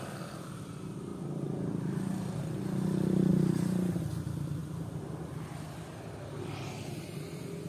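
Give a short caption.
Small rice combine harvester's diesel engine running under load while harvesting, a steady drone whose loudness swells and eases.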